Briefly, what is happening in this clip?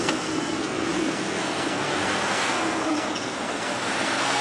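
A tram passing close by amid street traffic, a steady rumble of wheels and running vehicles.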